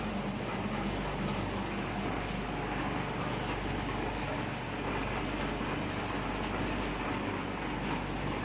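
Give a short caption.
Paver block machinery running: a concrete pan mixer and a vibrating table give a loud, dense, steady rattle over a low hum.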